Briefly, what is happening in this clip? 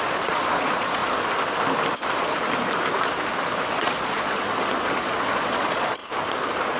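Steady rain falling on a grapevine's leaves, an even patter with scattered louder drops.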